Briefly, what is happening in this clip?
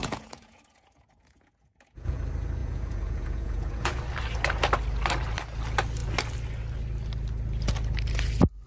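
A car tyre crushing painted spiral glass light bulbs.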